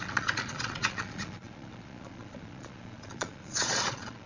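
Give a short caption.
Clear plastic bags crinkling and tearing in irregular bursts as toy cars are unwrapped by hand, over a steady low hum.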